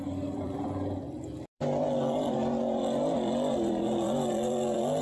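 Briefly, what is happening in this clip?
Racing hydroplane engines running flat out on the water.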